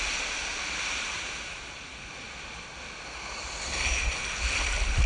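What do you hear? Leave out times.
Water rushing under an inner tube sliding down an open tube water slide, with wind buffeting the microphone.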